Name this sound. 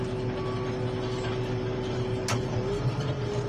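truck engine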